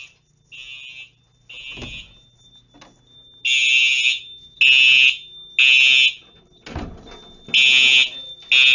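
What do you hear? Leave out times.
Fire alarm horn on a Simplex 4010 system sounding in the three-pulse temporal code.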